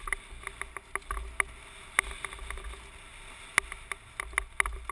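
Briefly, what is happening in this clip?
Mountain bike rattling down a rough dirt trail, heard through a helmet-mounted microphone with wind buffeting it: a constant low rumble under dense, uneven clattering clicks.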